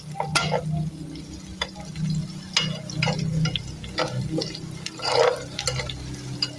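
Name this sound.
stirring pot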